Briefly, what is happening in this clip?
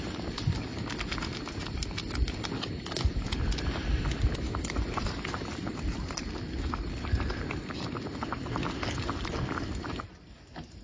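A pot of noodles boiling on a gas canister stove: steady bubbling with many small pops.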